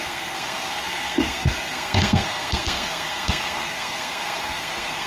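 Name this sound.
mouse click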